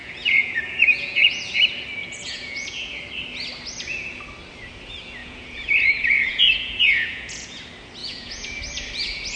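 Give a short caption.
Steady engine running.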